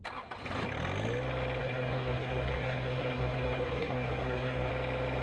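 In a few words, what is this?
tractor engine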